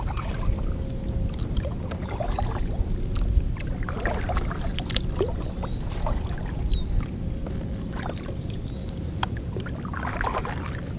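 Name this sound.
paddle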